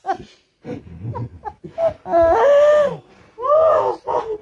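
A woman sobbing and wailing with emotion, with gasping breaths: a few short sobs, then two long wavering cries in the second half.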